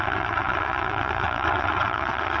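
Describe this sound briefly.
Swaraj 735 FE tractor's three-cylinder diesel engine running while it pulls a cultivator through soil.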